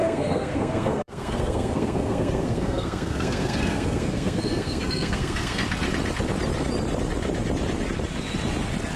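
Steady rumbling background noise, with a brief dropout about a second in.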